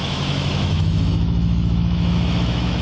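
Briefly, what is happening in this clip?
A motor vehicle driving past on the road.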